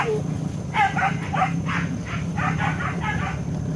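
Hunting dogs barking in quick, high yelps, about a dozen in a few seconds, while chasing and holding a deer at bay in the undergrowth. A steady low hum runs underneath.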